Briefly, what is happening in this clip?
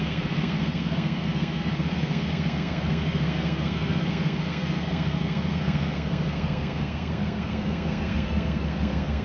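Scania N230UB bus heard from inside the passenger saloon while under way: its rear-mounted five-cylinder diesel engine running with a steady low drone that shifts pitch a little now and then, over a constant road noise.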